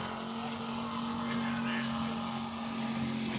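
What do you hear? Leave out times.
International truck's engine running at high, steady revs under heavy load as it drags a weight-transfer sled down a pulling track.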